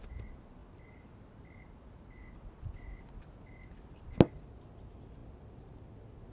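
A single sharp knock about four seconds in, the handheld camera striking the truck in its wheel well. Under it, a short high chirp repeats about every three-quarters of a second until the knock, and a low handling rumble fades out early on.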